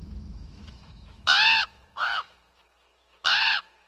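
A crow cawing three times, the middle caw shorter and quieter than the other two.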